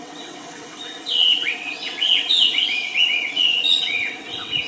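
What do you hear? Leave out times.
Birdsong.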